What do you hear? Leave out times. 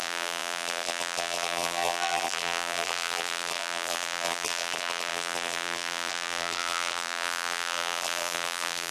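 Ice hockey game sound from the arena: a steady crowd murmur with sharp clacks of sticks and puck against the ice and boards.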